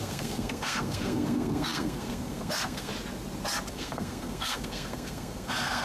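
Green felt-tip marker stroking across planner paper, colouring in headings: short scratchy strokes about once a second, six in all, the last one a little longer.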